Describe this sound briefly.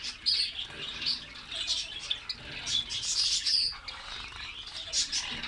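White Java sparrows chirping.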